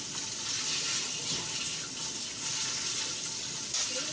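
Water running steadily from a kitchen tap, with a single sharp knock near the end.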